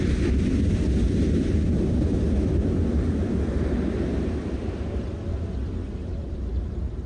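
Ocean surf breaking and washing up a sandy beach, with wind rumbling on the microphone. The surf surges in just after the start and slowly fades.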